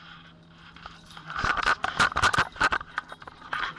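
Handling noise: a quick run of loud knocks, clicks and scrapes as the webcam is grabbed and moved, starting about a second in.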